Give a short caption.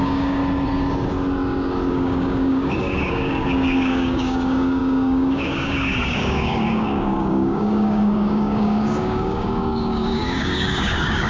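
Racing go-kart engine running at high, nearly steady revs.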